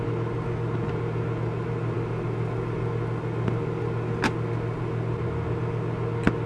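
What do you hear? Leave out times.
A steady low hum, as of a machine running in the room.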